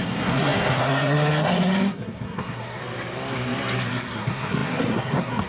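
Rally car engines on a stage. One car accelerates hard with a rising engine note, and the sound cuts off abruptly about two seconds in. A second car, an Alpine A110 rally car, then approaches through a bend, its engine growing louder as it nears.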